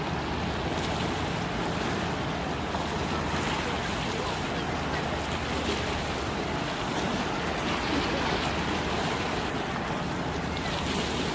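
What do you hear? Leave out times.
Waterside ambience: wind buffeting the microphone and water washing against the shore, under a low, steady drone of passing ship and boat engines.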